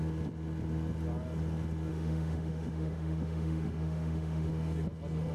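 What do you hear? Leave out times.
Small boat's outboard motor running at a steady speed.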